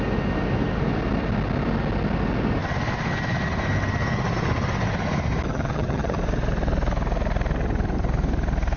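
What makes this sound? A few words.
tiltrotor aircraft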